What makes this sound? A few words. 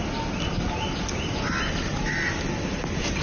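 crow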